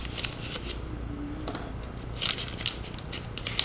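A small cardboard packet of paper blending tortillons being handled and pulled open, giving short crackly rustles about half a second in and again about two and a half seconds in.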